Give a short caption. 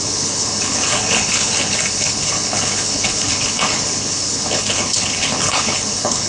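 Lemon halves twisted and pressed on a small plastic hand citrus juicer, with scattered light clicks and knocks of plastic and fruit against the counter.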